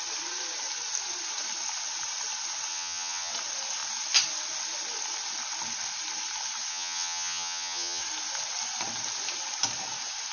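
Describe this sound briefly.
Bitter gourd slices deep-frying in hot oil, a steady sizzle.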